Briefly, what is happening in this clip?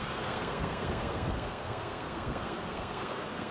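Ocean surf washing over and breaking against a rock shelf, with wind buffeting the microphone.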